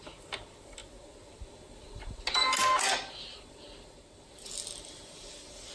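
Baby Lock Aventura II sewing machine's threading parts being handled: faint scattered clicks, then a louder cluster of sharp mechanical clicks with a brief metallic ring about two and a half seconds in.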